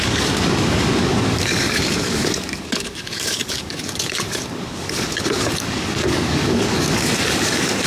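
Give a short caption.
Lumps of charcoal clinking and clattering as they are lifted out of a bag and dropped onto a pile, with a plastic bag rustling and crinkling.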